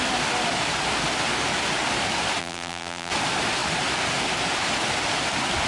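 Shallow rocky creek running over stones: a steady rush of water.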